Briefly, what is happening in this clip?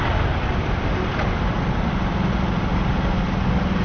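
Gatoma 200 motorbike engine and road noise while riding.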